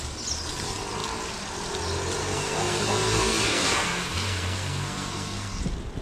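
A motor vehicle passing close by. Its engine and tyre noise swell to a peak a little past the middle, then fade.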